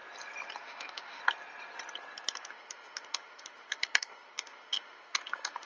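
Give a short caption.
Small irregular clicks and scrapes of a thin flat tool prying the old press-fit metal tuner bushings out of a Squier Mini's wooden headstock.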